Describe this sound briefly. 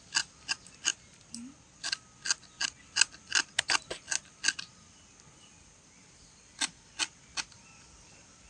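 Kitchen knife scraping the rind of a lime to take off the zest, in short sharp strokes. A couple of single scrapes come first.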